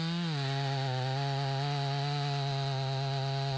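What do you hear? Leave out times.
Stihl chainsaw making a felling cut in a large poplar trunk.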